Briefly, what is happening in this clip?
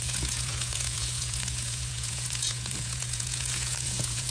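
Raw rice, smoked sausage and chopped vegetables sizzling in a stainless steel pot while a wooden spoon stirs them, with frequent scrapes and ticks against the pot. The rice is being toasted in the fat before the broth goes in. A steady low hum runs underneath.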